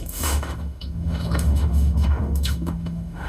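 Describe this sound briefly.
Close-up eating sounds: Chapagetti noodles slurped and chewed, with metal chopsticks clicking against the dishes.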